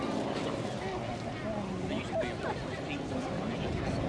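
Distant Rolls-Royce Merlin V12 engine of a Hawker Hurricane droning steadily in flight, heard under the chatter of nearby spectators, with one brief louder voice about halfway through.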